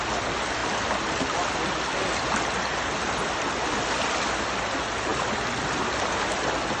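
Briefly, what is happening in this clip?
Fast, shallow river water rushing steadily over a choppy riffle.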